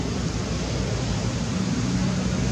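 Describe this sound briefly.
Steady background noise: an even hiss with a low hum beneath it that shifts slightly in pitch.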